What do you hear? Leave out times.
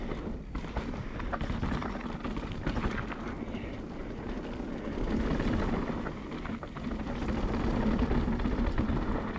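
Mountain bike ridden fast down a dirt trail: a steady rumbling rush of wind on the microphone, with tyre noise on the dirt and frequent knocks and rattles from the bike over bumps.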